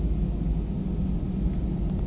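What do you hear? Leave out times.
Airbus A320-200 jet engines at taxi power, heard inside the cabin: a steady low rumble with a steady hum over it, as the airliner rolls along the taxiway.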